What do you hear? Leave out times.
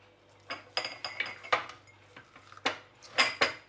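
Chopped sorrel leaves rustling as hands grab them from a stainless-steel bowl and press them into small glass jars.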